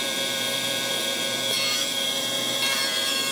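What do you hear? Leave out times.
A few sharp knocks.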